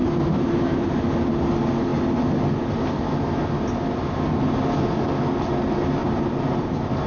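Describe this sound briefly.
Inside a Queensland Rail SMU electric multiple-unit train running along the line: a steady rumble of wheels on rail.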